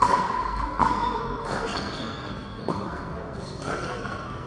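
Pickleball rally: sharp pops of paddles striking the plastic ball about once a second, each with a short echo off the hall.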